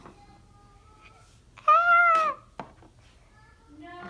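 A single loud meow lasting about half a second, about two seconds in, followed shortly by a sharp click.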